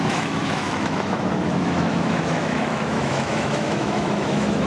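A pack of Outlaw Sportsman race cars running at speed around the oval, their engines blending into one steady, loud noise.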